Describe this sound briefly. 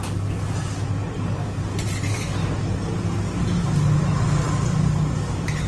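A steady low mechanical drone, like traffic or a running motor, with a few light clicks of a metal spoon against a plate.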